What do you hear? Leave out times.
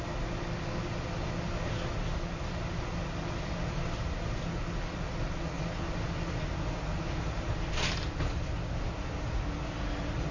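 Steady drone of a city bus under way, heard from inside the passenger cabin: engine and road rumble with a faint whine held at a few steady pitches.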